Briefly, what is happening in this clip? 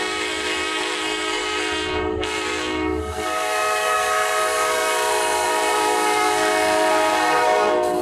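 Freight locomotive air horn blowing a chord in several long blasts as the train approaches and passes; the chord slides down in pitch as it goes by. Between blasts the low rumble of the train rolling on the rails.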